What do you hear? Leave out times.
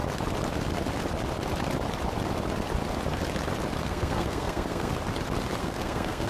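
Steady rain falling on a tent, an even, dense hiss with no single drops or thunder standing out.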